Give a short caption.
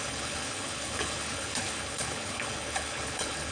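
Cucumber strips and ground beef sizzling in a frying pan as they are stirred with a spatula.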